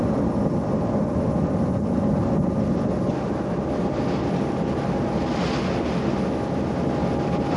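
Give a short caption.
Tugboat engine running with a steady drone.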